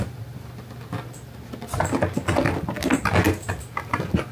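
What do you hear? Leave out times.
Irregular scratching and rustling in short clusters, from a pet shifting about inside a felt cat cave, over a low steady hum.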